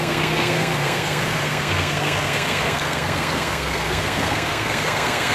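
Steady seaside background: an even wash of sea noise with a low, steady hum under it.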